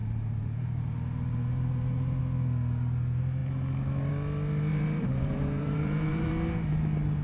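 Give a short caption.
Yamaha MT-09 SP's inline three-cylinder engine under way, with wind noise.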